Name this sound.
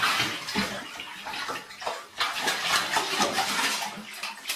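water splashing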